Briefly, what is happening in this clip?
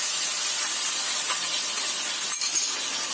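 Chicken stir-frying in a wok, sizzling steadily, with a metal spatula scraping and clicking against the pan now and then.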